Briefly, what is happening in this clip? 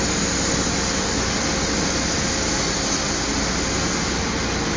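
Toyota forklift's engine running steadily at low revs as the truck creeps forward, with no change in pitch or level.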